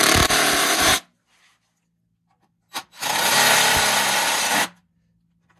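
Cordless DeWalt drill-driver driving screws into a trim-tab hinge on a boat's transom, in two short runs: the first stops about half a second in, the second runs from about two and a half to four and a half seconds in. The screws are being snugged up, not driven hard.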